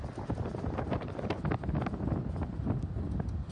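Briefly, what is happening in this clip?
Car road noise, heard from inside the moving car: a steady low rumble, with wind buffeting the microphone in irregular gusts.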